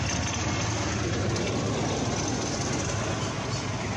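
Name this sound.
vehicle engine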